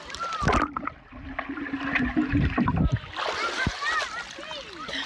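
Pool water splashing as the phone is plunged under, about half a second in, then muffled underwater sloshing and gurgling with a few low thuds.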